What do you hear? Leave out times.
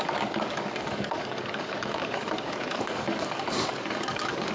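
Steady rain falling on a window, heard from inside the room: an even hiss dotted with many small separate drop ticks.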